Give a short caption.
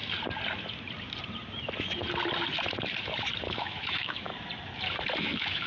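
Irregular small splashes and trickling water as a collapsible mesh fish trap is lifted, shaken and set back in shallow pond water.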